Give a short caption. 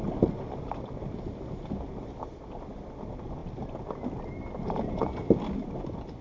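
Suzuki Jimny crawling over a dry riverbed of loose rocks: a low steady rumble of the engine and the tyres grinding on stones, with irregular knocks and clunks as the wheels drop over rocks.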